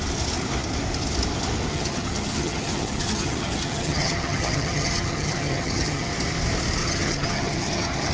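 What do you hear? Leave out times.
Tractor-powered rice thresher running, a loud steady mechanical rattle and clatter with a faint whine, as sheaves of rice stalks are fed into it by hand. The sound shifts abruptly a few times.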